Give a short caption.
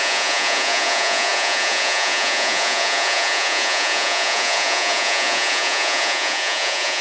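Power tool running steadily under load while abrasive sandpaper smooths the rebuilt steel ball of a car ball joint: a continuous hiss of grit on metal over a motor hum.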